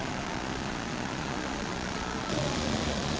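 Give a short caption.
Hulu Ganga waterfall.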